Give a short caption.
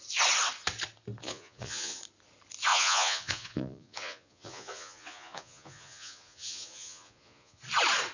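Masking tape pulled off the roll in several short rips and rubbed down by hand along the edges of a spoiler panel, masking it before spraying.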